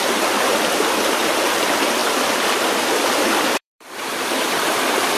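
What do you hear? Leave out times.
Shallow stream rushing over rocks, a steady dense wash of water.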